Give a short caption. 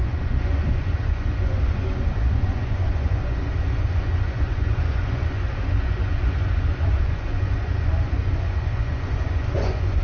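Cabin noise of a Yongin EverLine light-rail car at a station: a steady low rumble with a couple of faint clicks.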